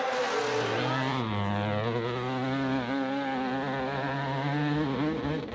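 Two-stroke dirt bike engine revving hard up a steep climb, its note dropping as it bogs under load, then wavering before it dies away near the end as the bike stalls and falls over.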